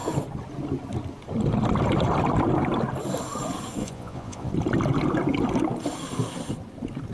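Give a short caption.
Scuba diver breathing through a regulator underwater.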